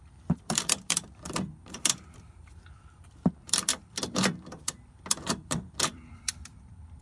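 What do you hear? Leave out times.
Kobalt ratcheting crescent wrench being worked on a rusted suspension nut, giving irregular sharp metal clicks and clinks, some in quick clusters.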